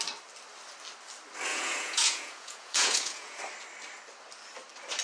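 Handling and movement noises from someone working close to the microphone: rustling and a few short clicks, with one sharp knock a little over two and a half seconds in, the loudest sound.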